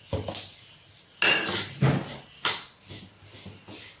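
A metal fork clinking and scraping against a white ceramic bowl while stirring olive oil into coarse powdered bsisa: a run of irregular sharp clinks, the loudest about one and a half seconds in.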